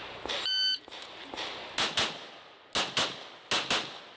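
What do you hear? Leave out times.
Rapid pistol fire from an Open-division competition pistol: strings of shots, mostly in fast pairs.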